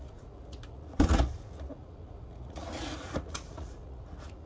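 Cardboard mini-helmet box handled by gloved hands: a sharp thump about a second in as the box is set down or knocked, then a short rustling scrape of cardboard sliding near three seconds, with a few small taps.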